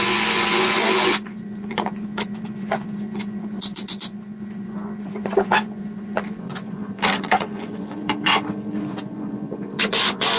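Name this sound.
cordless drill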